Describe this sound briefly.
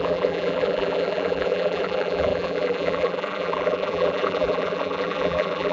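Radio-controlled model trucks running on gravel: a steady, mid-pitched engine drone.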